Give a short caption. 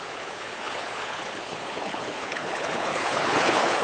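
Small waves breaking and washing up a sandy beach as the tide comes in.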